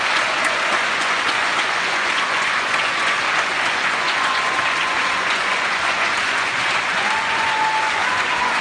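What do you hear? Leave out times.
Large audience applauding steadily, with a few brief calls rising above the clapping.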